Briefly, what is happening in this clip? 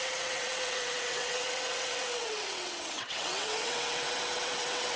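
Electric drill with a wheel attachment running at speed and grinding against an iron kettle: a steady motor whine over a rasping hiss of metal being scoured.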